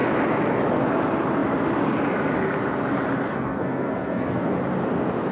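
Road traffic noise: the steady rush of a passing vehicle that slowly fades over several seconds.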